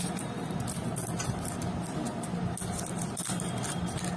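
Dry shells of roasted jackfruit seeds cracking and peeling away under a small knife and fingers over a steel plate: scattered light crackles and clicks, with two sharper snaps a little past halfway.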